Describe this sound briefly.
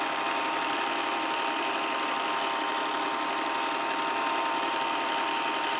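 8mm film projector running: the steady mechanical whirr and clatter of its film transport, with a steady tone near 1 kHz.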